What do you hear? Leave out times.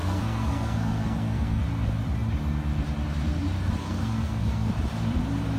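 Wind buffeting the microphone over waves breaking and washing up the shore, with a steady low wavering drone underneath.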